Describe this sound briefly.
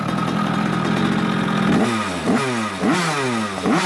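Puch Monza moped's two-stroke single-cylinder engine.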